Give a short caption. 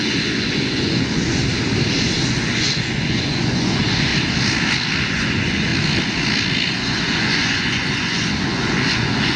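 Airplane engines running loudly and steadily, a continuous roar with a low hum of steady tones beneath it.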